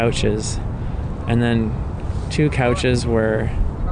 East Village, Calgary, AB, Canada - Punk Bars of the 80s
“This is my Village” explores narratives associated with sites and processes of uneven spatial development in the East Village and environs. The recorded conversations consider the historical and future potential of the site, in relation to the larger development of the East Village in the city.